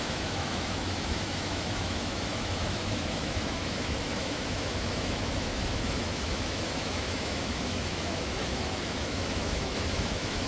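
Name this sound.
waterfall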